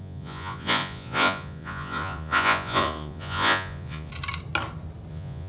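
Hard plastic toy pizza slices clattering and scraping on a wooden cutting board as they are pushed off it: a quick run of several knocks and slides over about four seconds.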